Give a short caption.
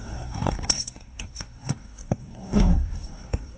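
Metal hand tools clinking and knocking: a wrench and a screwdriver handled at an engine oil drain plug under a car, with several sharp clicks.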